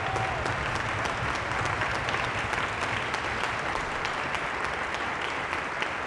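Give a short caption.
Audience applauding in a concert hall.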